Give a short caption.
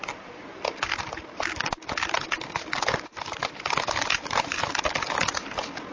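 Computer keyboard typing, sped up into a rapid, dense clatter of key clicks, broken by a few short gaps.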